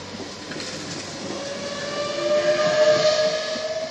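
Trenitalia Minuetto electric multiple unit pulling away past the platform, its traction motors giving a whine that slowly rises in pitch as it accelerates, over the rumble of the wheels on the rails. It is loudest about three seconds in as the rear cab goes by.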